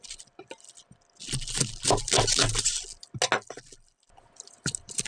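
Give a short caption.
Soft rustling and crinkling as napa cabbage leaves are handled and thin beef brisket slices tucked between them.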